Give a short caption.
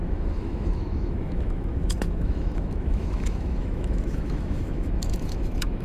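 Steady low rumble.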